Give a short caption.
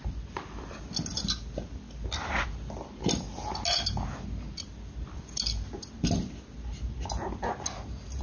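Steel vernier caliper worked against a pine block's pellet holes and handled.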